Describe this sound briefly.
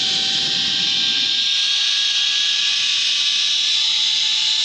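Zipline trolley pulleys running fast along a steel cable.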